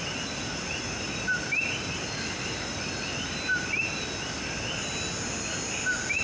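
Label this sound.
frog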